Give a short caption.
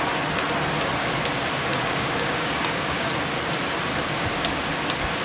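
Storm wind rushing steadily through trees.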